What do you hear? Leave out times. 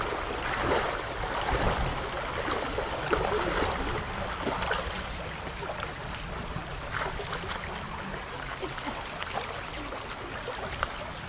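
Feet wading through a shallow stream, water splashing with each step.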